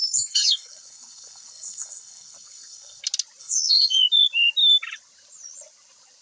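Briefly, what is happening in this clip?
Fulvous-chested jungle flycatcher (sikatan rimba dada coklat) singing in full, clear voice.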